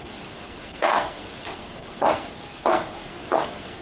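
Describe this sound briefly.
Knife chopping salmon fillet into cubes on a plastic cutting board.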